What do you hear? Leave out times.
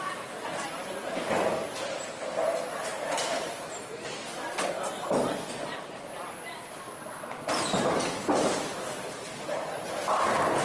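Busy bowling-alley din: voices talking in the background, the rumble of balls rolling down the lanes, and pins crashing several times.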